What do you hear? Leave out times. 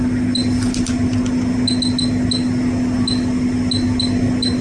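Ecotest MKS-07 dosimeter giving short high beeps at irregular, random intervals, one for each particle its Geiger tube registers, with the tube now wired with correct polarity.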